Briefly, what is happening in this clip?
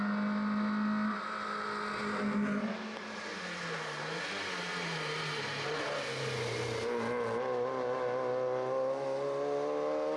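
Škoda Fabia hill-climb car's engine revving hard as it climbs.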